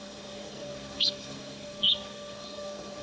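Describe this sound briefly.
Unhatched chick peeping from inside its egg: about a dozen short, high peeps that each fall in pitch, some coming in quick pairs, over a faint steady hum. A chick calling from inside the shell is close to hatching.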